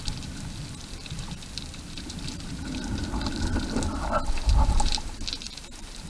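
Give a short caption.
Underwater ambience heard through a camera's waterproof housing: scattered faint crackling clicks.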